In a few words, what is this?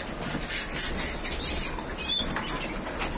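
canary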